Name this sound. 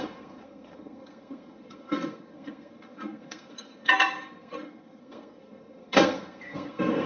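microwave oven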